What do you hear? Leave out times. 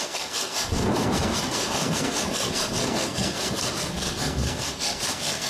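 Scroll saw cutting a small piece of wood.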